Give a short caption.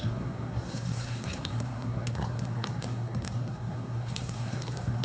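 Silicone spatula stirring egg yolks into thick yogurt in a glass bowl: soft wet squishing with scattered small clicks, over a steady low hum.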